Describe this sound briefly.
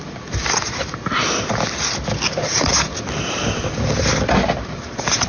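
Cardboard trading cards being slid off a stack and flipped onto another pile by hand: faint scattered clicks and rustles.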